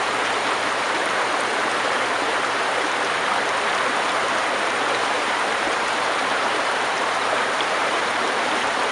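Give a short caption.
Shallow river flowing over rocks, a steady rush of water.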